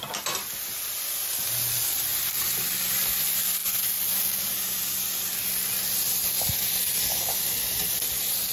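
Food sizzling as it cooks: a steady hiss with a low hum underneath, and a few light taps near the end.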